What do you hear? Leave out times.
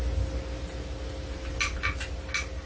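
Pomeranian eating dry kibble from a bowl: scattered short crunches and clicks, over a steady low hum.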